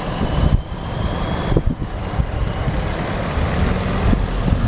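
Scania fire truck's diesel engine running at low speed as the truck drives slowly past close by: a steady low rumble with a few short thumps.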